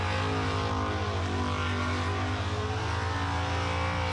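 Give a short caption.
Car engine held high in the revs through a burnout, with tyre noise under it. The engine note stays steady.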